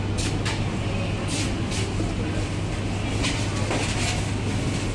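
Supermarket background noise: a steady low hum with scattered light clicks and rustles.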